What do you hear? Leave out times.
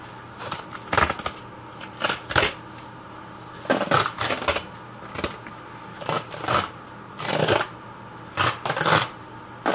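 Bandage being handled and unrolled close to the microphone.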